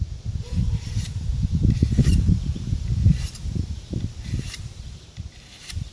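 Knife blade drawn along the small sharpening stone on a Mora Bushcraft Black's sheath: five scraping strokes, about one a second, over a low rumble.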